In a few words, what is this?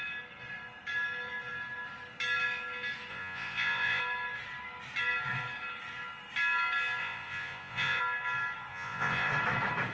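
locomotive bell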